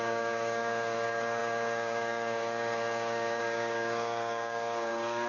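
Echo handheld leaf blower's two-stroke engine running steadily at high speed, holding its revs without bogging down. Its pitch shifts slightly about five seconds in.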